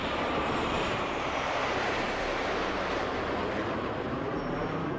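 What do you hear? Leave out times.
Jet engines of a formation of Blue Angels F/A-18 fighter jets passing low overhead.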